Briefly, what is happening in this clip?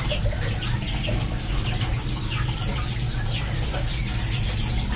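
A colony of white-rumped shamas chirping constantly, many short high calls overlapping without a break, with occasional brief wing flutters.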